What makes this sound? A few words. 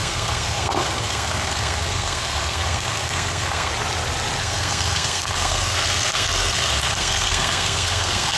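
frying food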